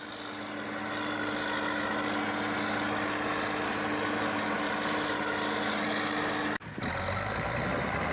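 Bizon Z056 combine harvester's six-cylinder diesel engine running steadily, fading in at the start. About six seconds in, a cut brings a rougher, deeper run of the same combine working in the grain.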